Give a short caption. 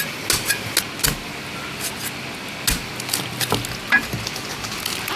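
Cleaver chopping into a young green coconut on a wooden chopping board to open it for its juice.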